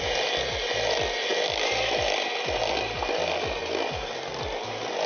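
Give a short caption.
Electric hand mixer running with a steady motor whine, its beaters churning thick cake batter in a stainless steel bowl as flour is beaten in.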